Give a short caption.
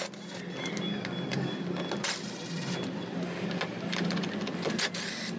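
Hands working in the stripped-down engine bay of a Honda Silver Wing 600 scooter: frequent clicks, knocks and rattles of plastic covers and metal parts being handled, with stretches of scraping and rubbing, over a steady low hum.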